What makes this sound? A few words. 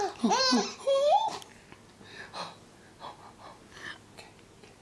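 baby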